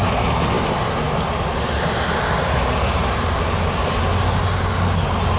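Steady rumbling background noise, heaviest in the low end, swelling slightly near the end, with no distinct clicks or knocks.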